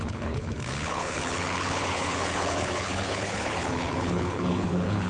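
Two drag-racing motorcycles on the start line, their engines running with a rapid pulsing, then launching about half a second in at full throttle into a loud, sustained engine noise as they run down the strip.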